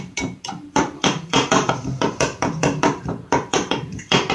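Knife blade striking a glass bowl while chopping and stirring raw oats soaked in milk: an uneven run of sharp clicks and taps, several a second.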